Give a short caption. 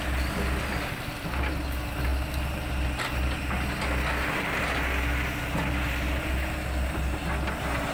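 Mini excavators' diesel engines running steadily as they work gravel and sand piles, with gravel rattling and scraping in bursts as the bucket digs and dumps, and occasional sharp metal knocks.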